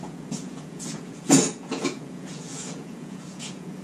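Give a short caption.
Metal hand tools and parts clinking and knocking.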